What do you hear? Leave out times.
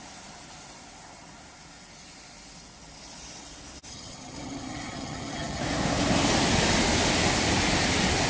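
Steam locomotive 60163 Tornado, an LNER A1 Pacific, running past hauling a rake of coaches.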